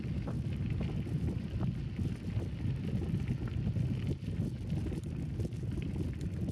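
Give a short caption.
Mountain bike riding on a gravel trail: steady wind noise on the microphone mixed with tyres rolling over gravel, with small rattles now and then.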